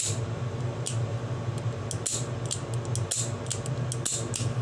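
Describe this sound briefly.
Colt Official Police .38 Special revolver's action being worked by hand just after reassembly: about ten sharp metal clicks, several in quick pairs, as the mechanism cycles.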